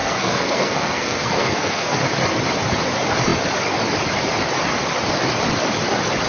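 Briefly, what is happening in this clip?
Mountain stream rushing over boulders in small rapids: a steady, even rush of water.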